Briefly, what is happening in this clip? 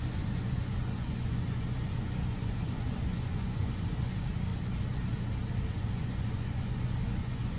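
Steady low engine rumble with a hum, unchanging throughout.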